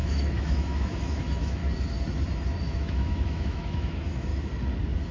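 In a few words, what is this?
freight train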